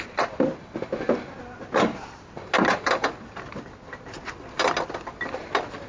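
Scattered clicks and knocks of handling around a go-kart cockpit, with no engine running, with a quick run of small clicks near the end.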